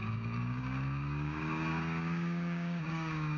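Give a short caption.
A 190cc pit bike's single-cylinder four-stroke engine, heard from on board at speed: the revs climb and fall again and again as the bike accelerates out of bends and slows into them, with a few sudden dips in pitch. A steady rush of wind runs underneath.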